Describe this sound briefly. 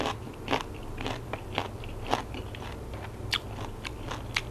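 Close-up chewing of a crunchy raw green vegetable.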